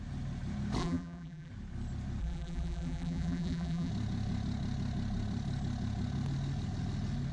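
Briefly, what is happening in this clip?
Straight-piped 6.7 Cummins diesel inline-six, heard right beside its 5-inch exhaust tip as the truck pulls away and accelerates, the exhaust note rising and falling with the throttle.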